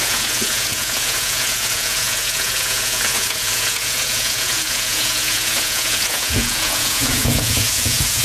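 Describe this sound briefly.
Beef steak sizzling steadily as it fries in foaming butter and oil in a nonstick frying pan, searing its first side.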